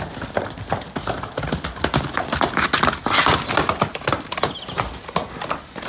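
Horse hooves clopping on a wet concrete yard as a horse walks into its shelter: an irregular run of knocks, loudest about three seconds in.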